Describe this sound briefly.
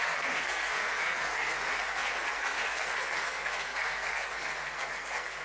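Audience applauding.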